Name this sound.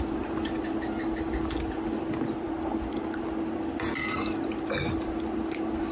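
spoon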